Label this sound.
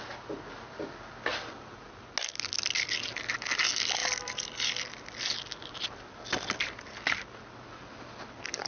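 dog kibble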